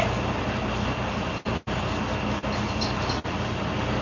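A domestic cat purring steadily close to the microphone, a low, rapidly pulsing rumble.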